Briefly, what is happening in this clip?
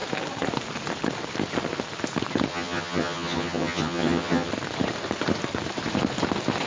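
Steady rain falling on wet ground, with many separate drops ticking close by.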